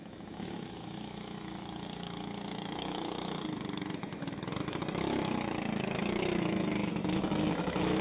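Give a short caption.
A pack of dirt-track racing karts with small single-cylinder four-stroke clone engines running at race speed.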